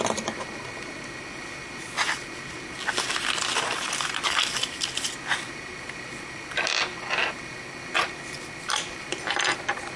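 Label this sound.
plastic pieces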